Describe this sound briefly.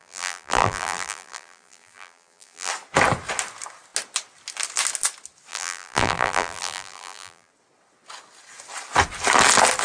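Fluffy white slime (Slime Japan's Conversation Heart Ice) stretched, folded and pressed by hand, giving crackly, crinkling and tearing sounds.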